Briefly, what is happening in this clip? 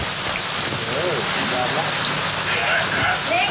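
Heavy rain pouring down steadily.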